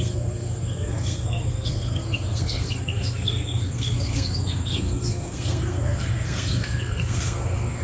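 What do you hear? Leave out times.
Rural outdoor background.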